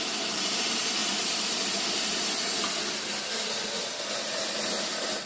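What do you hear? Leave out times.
Steam blower on a wood-fired fire-tube boiler: live steam jetting from the blower ring up the stack with a loud, steady hiss, forcing a strong draft through the fire.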